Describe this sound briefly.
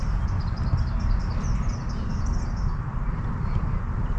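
Wind rumbling on the microphone.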